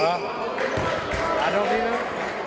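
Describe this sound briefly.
A basketball game in a large gym: the ball bouncing on the hardwood court, with voices of players and spectators talking throughout.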